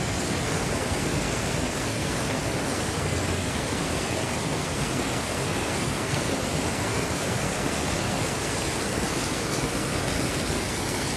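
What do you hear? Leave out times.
Heavy rain pouring onto wet pavement, a dense, even hiss that holds steady without letup.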